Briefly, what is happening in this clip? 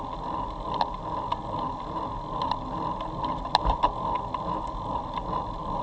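Wind rushing over a camera microphone on a moving road bicycle, with tyre noise on wet tarmac, steady throughout.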